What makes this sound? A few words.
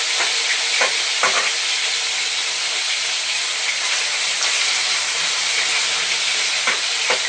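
frying chicken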